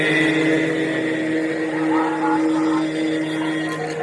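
A single steady note held for nearly four seconds, with faint sounds wavering behind it.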